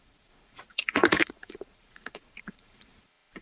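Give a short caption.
Typing on a computer keyboard.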